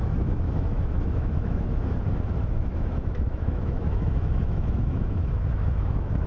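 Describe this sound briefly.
Harley-Davidson Iron 883's air-cooled V-twin engine running steadily while the bike is ridden, mixed with wind buffeting the microphone.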